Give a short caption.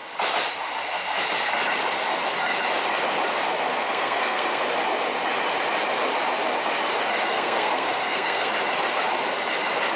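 E257 series electric express train running past on the rails, its wheels clattering over the rail joints.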